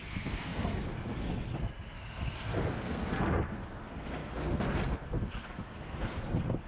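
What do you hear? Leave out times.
Wind buffeting the microphone of a moving camera, over the steady noise of city street traffic with cars and buses passing.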